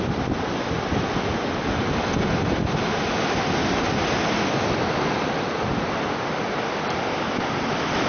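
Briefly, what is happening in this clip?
Sea surf breaking and churning white among shoreline rocks, an even rushing wash that grows steadily louder, with wind on the microphone.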